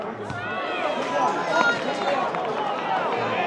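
Several voices shouting and calling out at once around a football pitch, overlapping with no clear words.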